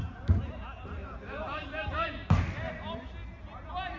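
Two sharp thuds of a football being kicked, about half a second in and again about two and a half seconds in, with players shouting across the pitch.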